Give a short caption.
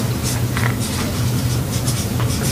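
Marker pen writing on flip-chart paper in short scratchy strokes, faint, over a steady low room hum.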